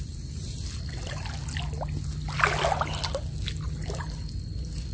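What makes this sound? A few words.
water splashing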